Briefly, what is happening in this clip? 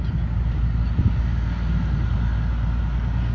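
A small train's diesel locomotive running steadily as it rolls past, a low rumble, with a few sharp knocks.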